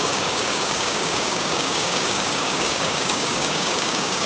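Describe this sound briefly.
Steady rain falling, an even hiss of drops.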